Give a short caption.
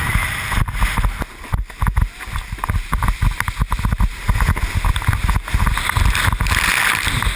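Windsurfer planing through choppy water in strong wind: a steady rush of water and spray, with heavy wind buffeting on the microphone and many small slaps and splashes against the board and camera housing.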